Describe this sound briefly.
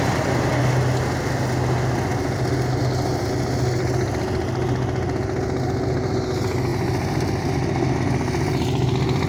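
Diesel engine of a DK Champion 165DI mini tractor running steadily under load, driving a thresher through its PTO, with the thresher's dense whirring noise over the engine hum.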